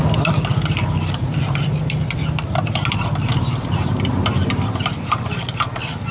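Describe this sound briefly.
Metal spoon stirring a coffee mixture in a ceramic mug, clinking irregularly against the sides.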